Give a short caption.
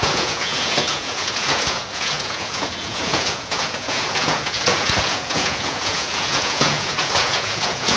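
Hail and rain pelting down on a street: a dense, steady hiss with many small sharp clicks of hailstones striking hard surfaces.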